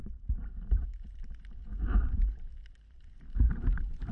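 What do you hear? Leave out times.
Water splashing and sloshing against a speargun-mounted camera housing at the surface, with irregular knocks and low thumps as the diver goes under.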